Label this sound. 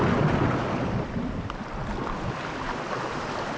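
wind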